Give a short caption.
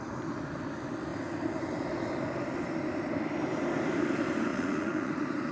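Radio-controlled L-39 Albatros model jet's engine running steadily as the model rolls along the runway: a rushing hiss with a thin high whine on top.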